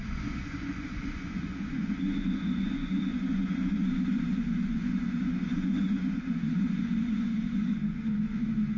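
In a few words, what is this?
zipline trolley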